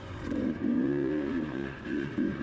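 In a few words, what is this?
dirt bike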